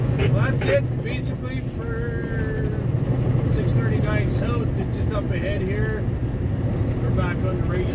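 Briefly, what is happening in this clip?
Truck engine and tyre noise heard from inside the cab while driving at steady speed.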